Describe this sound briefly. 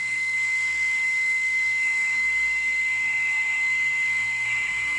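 Electric household water pump feeding a pressure tank, running continuously with a steady high whine because the washer's inlet keeps drawing water, overfilling on a faulty water level sensor.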